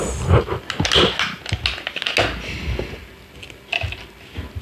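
Irregular crackling and clicking of the clear plastic wrap on an L.O.L. Surprise ball as it is handled and turned by hand, with a knock right at the start. The crackling is thickest in the first three seconds and thins out after.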